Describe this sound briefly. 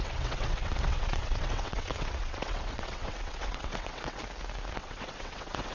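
Heavy rain falling steadily.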